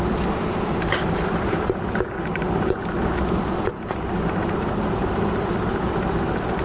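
Steady outdoor background noise with five short, sharp clicks between about a half and three and a half seconds in.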